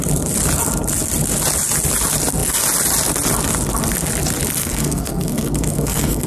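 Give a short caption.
Strips of plastic bag crinkling and rustling as they are hand-knitted into a bag, in irregular bursts of crackly rustle.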